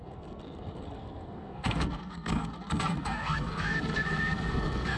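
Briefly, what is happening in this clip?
Onboard sound of a Traxxas Slash Ultimate RC truck on a 2-cell battery: the brushless motor whines, its pitch gliding upward in steps several times as the truck accelerates, over a steady rumble.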